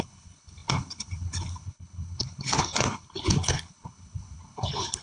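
A few faint clicks and taps, spaced irregularly; the sharpest comes about a second in, with a small cluster near the middle.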